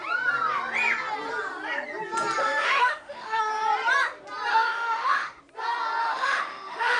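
A group of young children's voices shouting and calling out together, loud and overlapping. In the second half they come in short repeated bursts about a second apart.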